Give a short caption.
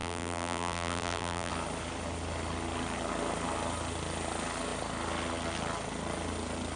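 Helicopter running on the ground with its rotor blades turning, a steady low beat of the blades under a faint high whine, even throughout.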